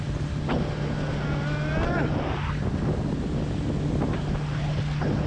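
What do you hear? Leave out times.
Small fishing boat's engine running steadily under way, with wind buffeting the microphone and sea water rushing and splashing around the hull in rough conditions.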